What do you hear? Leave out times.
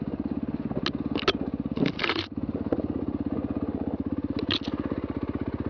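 Enduro dirt bike engine running steadily at low revs on a slow ride over a rocky trail.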